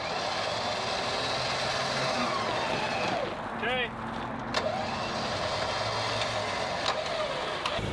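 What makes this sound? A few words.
truck engine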